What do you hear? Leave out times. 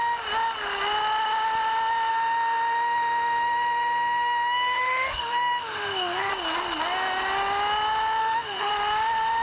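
Small two-stroke glow engine of a nitro RC buggy, heard from a camera mounted on the car, screaming at high revs.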